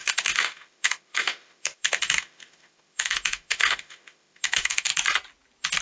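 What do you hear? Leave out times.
Typing on a 60% mechanical keyboard fitted with Kailh Speed Gold clicky switches on a brass plate in an aluminum case, with GMK keycaps: sharp key clicks in quick runs broken by short pauses.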